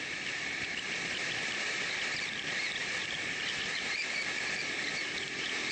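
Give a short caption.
Steady wind rush and road noise on a moving motorcycle's camera.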